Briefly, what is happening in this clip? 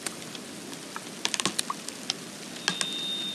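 Thin spring lake ice crackling as it thaws and shifts with a slight breeze.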